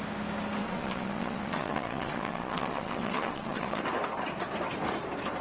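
Scrap metal clattering and rattling as an excavator grapple loads it into a hydraulic metal baler's chamber, over the steady running of the machinery. A steady hum is heard early, and the clanking grows busier from about one and a half seconds in.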